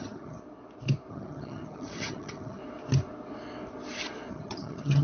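Pokémon trading cards being flipped through one at a time, each card slid off the front and tucked to the back of the stack. There is a short snap about every two seconds, with fainter card rustles between.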